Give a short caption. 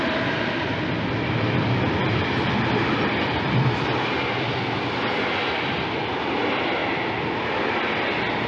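Freight train rolling past close by: a steady, loud rumble and clatter of wagon wheels on the rails.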